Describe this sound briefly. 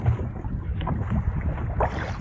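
Wind buffeting the microphone aboard a small fishing boat at sea, a steady low rumble, with a few sharp knocks scattered through it.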